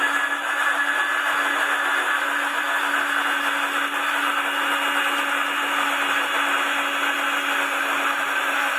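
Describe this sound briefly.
Electric countertop blender running steadily as it blends mango with milk.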